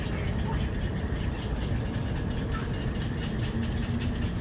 Daan Forest Park, Da'an District, Taiwan - Bird calls
Bird calls, Ecological pool, in the park
26 June 2015, 22:03